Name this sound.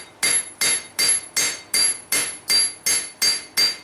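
hammer on anvil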